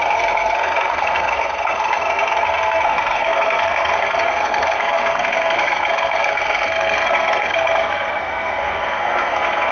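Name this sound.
model locomotive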